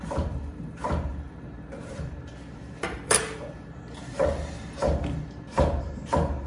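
Butter knife scraping across a slice of bread as leave-in cream is spread on it: a series of about ten short scrapes and knocks, the loudest a little past halfway.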